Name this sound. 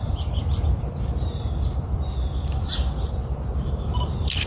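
camera shutter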